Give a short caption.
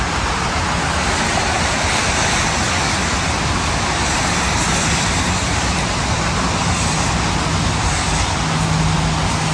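Steady distant city traffic rumble.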